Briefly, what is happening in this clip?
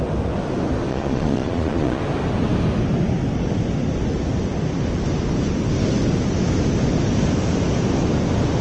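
Heavy ocean surf breaking and washing up the beach, mixed with wind buffeting the microphone.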